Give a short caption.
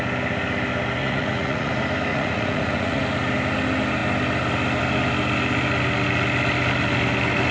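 Heavy diesel dump truck's engine labouring slowly up a climb under load. It grows louder as the truck draws close and passes.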